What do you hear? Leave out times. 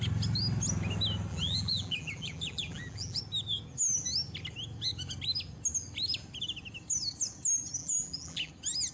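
White-eye (pleci) singing its fast, rough ngeriwik twitter: dense runs of quick high chirps with brief lulls.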